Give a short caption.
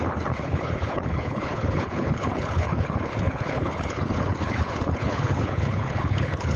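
Motor scooter engine running while riding along a street, with wind noise on the handlebar-mounted camera's microphone.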